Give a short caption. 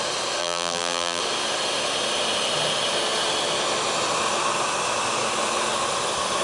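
CNC router spindle running steadily while its V-bit engraves letters into a wooden plank: a continuous motor whine with the hiss of the bit cutting wood.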